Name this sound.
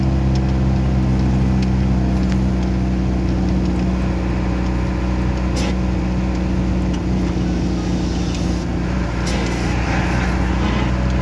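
van engine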